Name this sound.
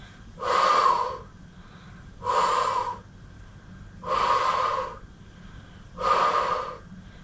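breathing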